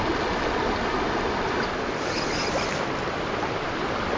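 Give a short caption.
Steady rushing of flowing river water, an even wash of noise.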